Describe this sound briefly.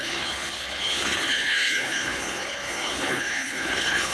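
Radio-controlled model helicopter flying, its motor and rotor giving a steady whine whose pitch wavers up and down as the throttle changes.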